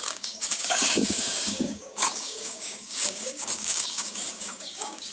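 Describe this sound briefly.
Hands working a rubber ball-joint dust boot and wiping it with a cloth rag: irregular rustling and rubbing.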